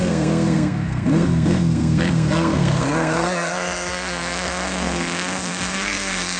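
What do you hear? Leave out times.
Off-road race vehicle's engine running hard at high revs.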